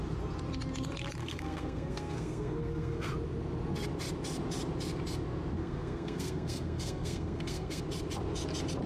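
Aerosol battery-terminal protector sprayed in quick short bursts, a run of about six sharp hisses and then about a dozen more, over a steady low hum.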